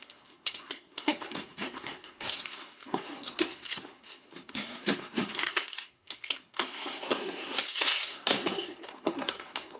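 Cardboard parcel being handled and opened: a utility knife slits the packing tape, then the flaps are pulled open, giving irregular scraping, tearing and rustling with many small clicks and knocks.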